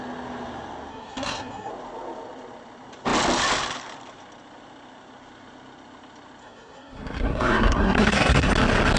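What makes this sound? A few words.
car crash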